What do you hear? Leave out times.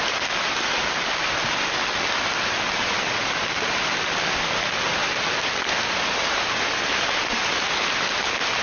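Light drizzling rain falling steadily: an even hiss with scattered individual drops splashing.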